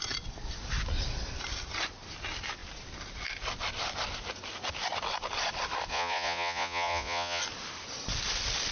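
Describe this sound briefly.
A wooden board and hands scraping, rubbing and patting a slab of wet clay smooth, in a run of short, uneven strokes.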